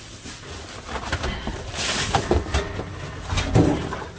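Rummaging through a pile of discarded goods: irregular rustling, knocks and clatter of objects being moved, with a louder burst of rustling about two seconds in.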